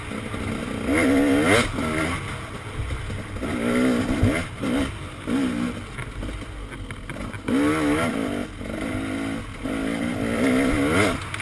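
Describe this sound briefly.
Dirt bike engine revving up and down with the throttle as it is ridden hard over a rough trail.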